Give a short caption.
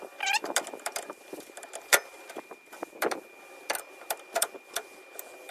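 Irregular light clicks and taps of clear plastic bleeder tubes and fittings being handled and pushed into place on a master cylinder's reservoir, as it is set up for bench bleeding.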